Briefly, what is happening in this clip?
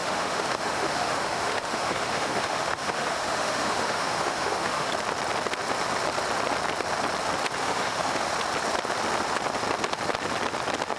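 Steady in-flight noise of an open-cockpit Stearman biplane: wind rushing over the microphone, with the radial engine's sound blended into it.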